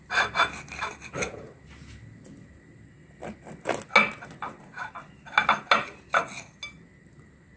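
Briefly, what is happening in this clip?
Steel knife and fork scraping and clinking against a ceramic plate while a serrated knife saws through a glazed donut, in three bursts of strokes.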